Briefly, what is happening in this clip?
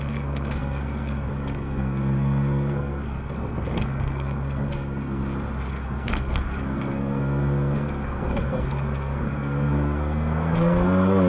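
Exhaust of a 2019 Honda Accord Sport's 1.5-litre turbo four-cylinder, with an aftermarket downpipe and front pipe and the resonator and muffler deleted, heard from inside the cabin with the windows down while driving.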